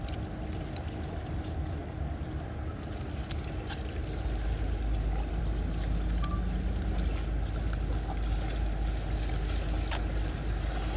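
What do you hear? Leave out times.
Motorboat engine running as the boat heads away.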